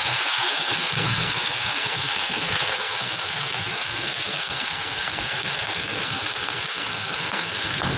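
Butter sizzling on a very hot cast-iron sizzler plate under rice, vegetables and sauce: a steady hiss with small crackles and pops. It cuts off suddenly near the end.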